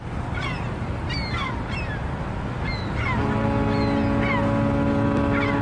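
A ship's horn sounding one long steady blast, starting about halfway through, over a waterside outdoor background with birds giving repeated short falling chirps.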